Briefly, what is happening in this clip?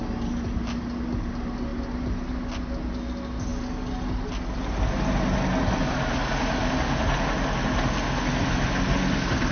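Off-road 4x4's engine running steadily.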